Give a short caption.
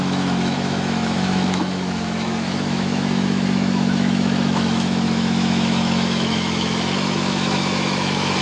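Mini digger's diesel engine running steadily, its pitch dipping and rising as the hydraulics work the arm and bucket, with scattered knocks and scrapes from the bucket digging turf and dropping soil.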